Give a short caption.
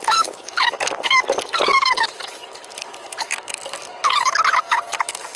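Screwdriver and wire handling at an irrigation controller's terminal strip: a run of small clicks and scrapes.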